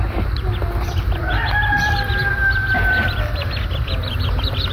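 Ducklings peeping with many short, high chirps throughout, joined about a second in by one long, steady bird call lasting about two seconds.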